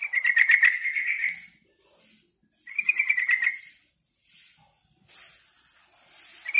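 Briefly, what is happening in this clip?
Yellow-vented bulbul singing.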